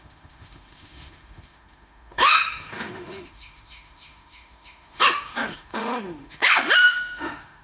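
Chihuahua puppy barking in short high-pitched barks: a single bark about two seconds in, then a quick run of several barks near the end.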